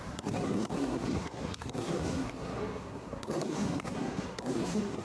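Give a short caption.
A 36-shot fan fireworks cake firing shot after shot.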